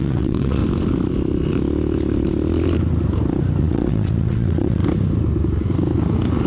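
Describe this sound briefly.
Dirt bike engine with an open exhaust pipe running loud under constant throttle changes, its pitch shifting up and down as the rider works the gears over a rocky trail, with the bike rattling over the stones.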